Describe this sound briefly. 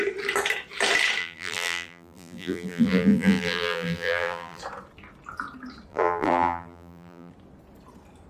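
Drink-making sounds with a glass pitcher: a series of clinks and knocks against glass.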